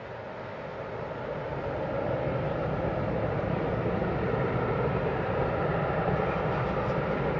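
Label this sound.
jet engine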